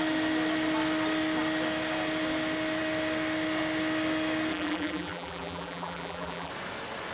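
Fire-service machinery running with a steady hum-whine over a background rush; the hum stops suddenly about four and a half seconds in, leaving the steady rush.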